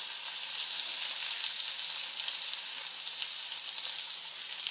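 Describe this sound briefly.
Sliced onions frying in hot oil with cumin seeds in a kadai.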